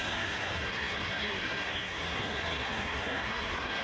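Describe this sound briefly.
Freight train of tank cars rolling past: steady steel-wheel and rail noise with clickety-clack from the wheels crossing rail joints, and a thin high squeal from the running gear.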